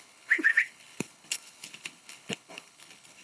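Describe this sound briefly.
Five-week-old Pomeranian puppies whining and squeaking in high voices as they play.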